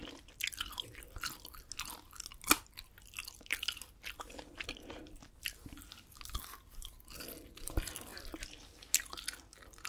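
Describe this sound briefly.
Close-miked chewing of grilled dried filefish fillet: irregular, crisp crunching and wet mouth sounds, with pieces bitten off between chews.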